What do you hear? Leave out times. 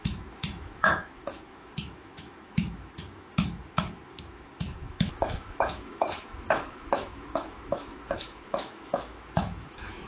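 Wooden pestle pounding peeled garlic cloves in a heavy stone mortar, crushing them into a paste.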